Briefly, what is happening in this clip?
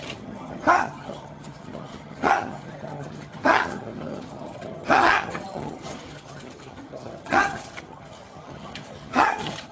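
A boxer's short, forceful grunts and exhalations as he throws punches while shadowboxing.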